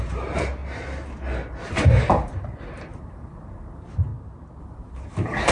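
Body-weight thuds of a person doing burpees on a thin mat over a hard floor: a loud thud about two seconds in as he drops into the plank, a small knock near the middle, and another loud one about five and a half seconds in as he jumps back up.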